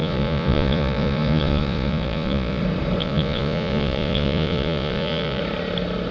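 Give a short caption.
Motorcycle engine running steadily at low speed through standing water, with tyre and water swish and small high ticks of spray over the engine hum.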